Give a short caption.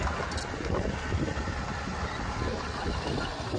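Heavy earthmoving machinery's diesel engine running steadily, with a few short sharp clicks over it.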